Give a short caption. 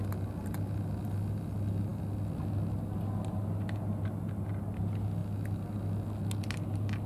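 A steady low outdoor rumble.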